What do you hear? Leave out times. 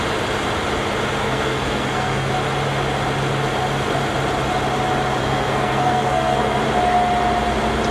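International 4900 truck's diesel engine running steadily while it powers the Altec aerial lift's hydraulics as the boom raises and extends.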